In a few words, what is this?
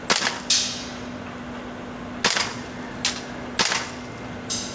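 airsoft rifle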